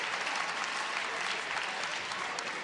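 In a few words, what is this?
applause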